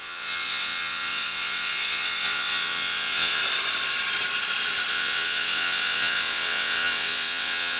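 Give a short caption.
Battery-powered saw cutting through plywood.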